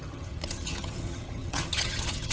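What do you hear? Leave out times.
Irregular light clicking of typing on a computer keyboard.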